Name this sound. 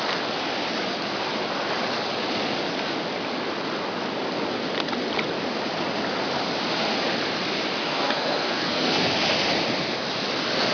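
ocean waves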